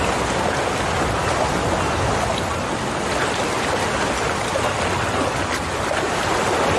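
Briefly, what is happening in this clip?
Ginger-garlic paste frying in hot oil in a cooking pot: a steady sizzle with a few sharp pops.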